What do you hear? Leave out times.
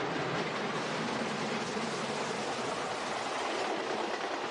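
Canadian Pacific Royal Hudson 2839's steam whistle sounding several notes at once.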